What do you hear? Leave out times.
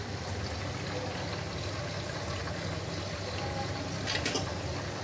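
Steady background room noise: a low hum with hiss.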